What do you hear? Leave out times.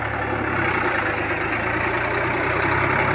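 Diesel tractor engine running steadily while it works a flooded paddy field on cage wheels, growing gradually louder as it comes closer.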